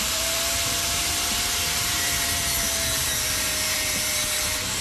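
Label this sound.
angle grinder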